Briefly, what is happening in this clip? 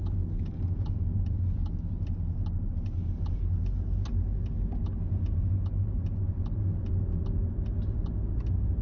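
Steady low rumble of engine and road noise heard inside a moving car's cabin.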